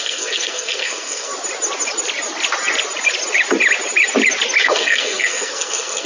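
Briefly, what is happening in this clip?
Outdoor ambience of birds calling.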